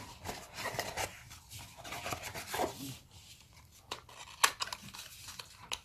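Hands handling cardboard packaging: a cardboard insert slid out of a gift box, then a small cardboard box worked open, with scraping and rustling and a few sharp taps and clicks, the loudest about two-thirds of the way through.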